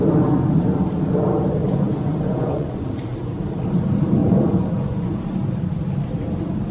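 Low steady rumble that drops in level near the end, under a thin, steady high drone of insects.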